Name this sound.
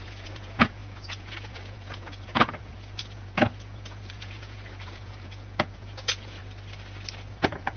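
glass jars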